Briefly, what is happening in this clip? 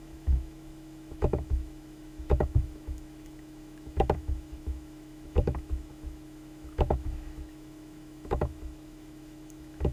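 Computer mouse clicks, about a dozen, irregularly spaced and some in quick pairs, over a faint steady electrical hum.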